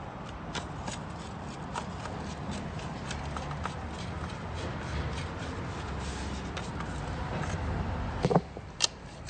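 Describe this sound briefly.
Sharp metallic clicks and clinks of hand tools and fittings, a dozen or so spread irregularly, as a diesel fuel filter and its mounting are fitted in the engine bay, over a low steady workshop background.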